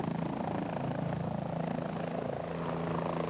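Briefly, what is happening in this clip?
Bell 407 helicopter flying overhead.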